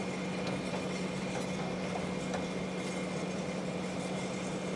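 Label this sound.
cowl latch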